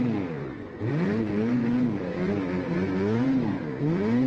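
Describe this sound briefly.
Snowmobile engine revving up and down again and again as the sled works through deep powder.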